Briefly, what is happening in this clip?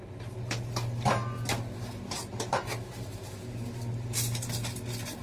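Steady low room hum.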